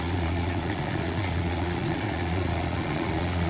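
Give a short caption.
Kubota DC-70 combine harvester's diesel engine running steadily.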